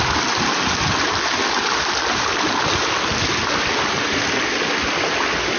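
Steady splashing of water from many arcing pool deck jets falling into the pool.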